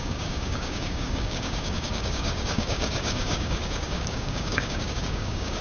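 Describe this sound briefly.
Graphite pencil shading on drawing paper.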